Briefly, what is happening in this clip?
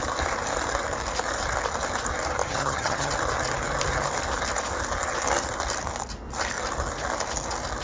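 Manual coffee grinder with ceramic burrs being hand-cranked, crushing coffee beans in a steady grinding rasp.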